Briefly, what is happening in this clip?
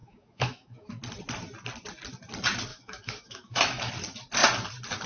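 Hockey-card pack wrapper being torn open and crinkled by hand: a couple of light clicks and a sharp tick.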